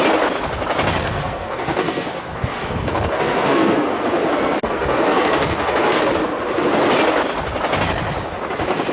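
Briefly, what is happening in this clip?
Amtrak passenger cars passing close by at speed: steel wheels clattering over rail joints in a quick clickety-clack, with a steady rushing roar that swells and dips regularly as each car goes by.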